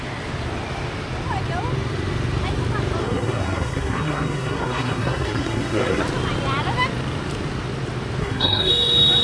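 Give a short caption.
Busy street-market ambience: motorbike traffic running steadily, with background voices of people around.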